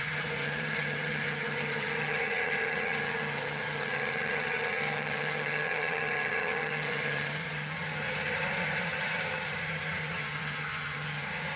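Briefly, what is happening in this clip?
1997 Sea-Doo SPX jet ski's two-stroke twin engine running hard while towing a tube, with the hiss of spray from the wake.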